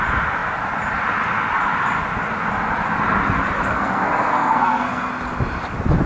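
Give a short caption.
Steady road rumble and rattle from a utility trailer being towed, with a stand-on mower riding on its deck.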